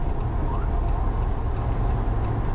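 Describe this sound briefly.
Steady road and engine noise of a Jeep Wrangler JL cruising at highway speed, heard from inside the cabin, with a deep low rumble as the strongest part.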